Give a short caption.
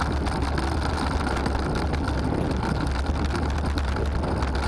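Steady wind rush on a bicycle-mounted camera's microphone while riding along a road, mixed with road traffic.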